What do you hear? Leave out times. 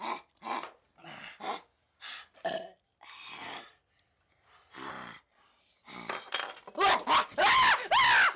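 Men's voices making short grunts and growling noises.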